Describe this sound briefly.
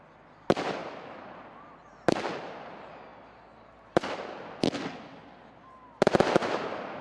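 Xplode Dangerous 25-shot fireworks battery firing its shells, each bursting with a heavy bang that echoes away.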